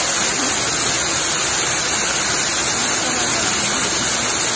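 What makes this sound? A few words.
rushing noise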